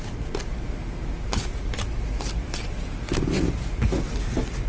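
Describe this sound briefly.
A stack of Donruss Elite football trading cards being handled: faint, scattered clicks and card-edge rustling as the cards are flipped through and squared up in the hands.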